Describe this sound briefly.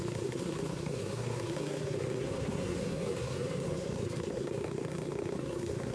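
Suzuki GS500 air-cooled parallel-twin engine idling steadily while it warms up.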